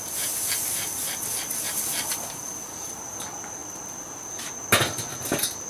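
Rapid squirts from a trigger spray bottle in the first half, then the enamelled steel lid of a Weber Smokey Mountain smoker set down with two clanks near the end. Insects drone at a steady high pitch throughout.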